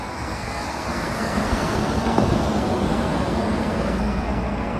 Soundscapes > Urban
Bus driving by recorded on an iPhone in an urban area.
bus, transportation, vehicle